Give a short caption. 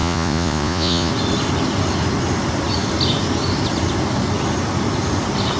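Continuous road traffic noise, steady throughout.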